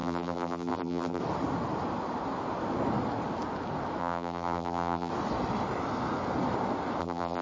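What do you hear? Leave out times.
Gusty storm wind blowing over the microphone, mixed with the steady rushing of a twin-engine jet airliner's engines as it comes in to land in a strong crosswind.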